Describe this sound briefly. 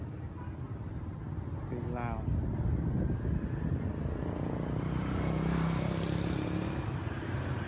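Motor vehicle engines running past, swelling louder a few times, with indistinct voices of people talking in the background.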